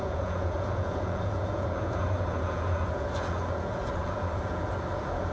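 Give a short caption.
A fishing vessel's engine and machinery drone steadily: a low hum with a steady higher tone above it, mixed with the rushing noise of wind and rough sea.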